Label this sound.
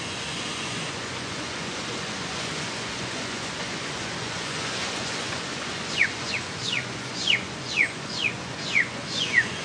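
bird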